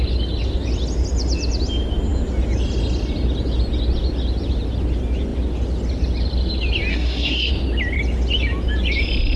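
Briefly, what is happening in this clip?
Several small songbirds singing and calling.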